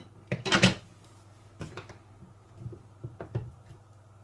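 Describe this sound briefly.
Orange plastic clamshell housing of a cordless drill-driver being pulled apart and handled: a scrape.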